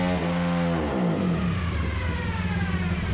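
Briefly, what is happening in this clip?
Honda CRF450 single-cylinder four-stroke engine in a TRX450 quad, run on a roller dyno.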